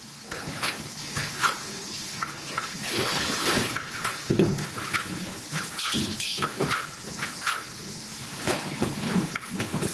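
Kitchen knife chopping raw shrimp into small pieces on a wooden cutting board: a run of irregular knocks of the blade striking the board.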